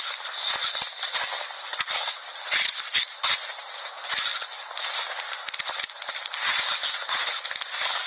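Thin, harsh crackling static with a steady hiss and many scattered sharp clicks, with nothing in the bass.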